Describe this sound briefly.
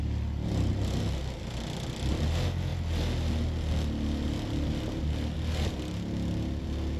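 Small boat's engine running under way, a steady low drone whose pitch shifts now and then.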